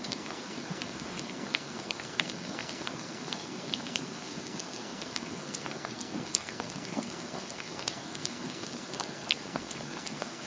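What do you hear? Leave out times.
Chihuahua chewing and crunching on a treat.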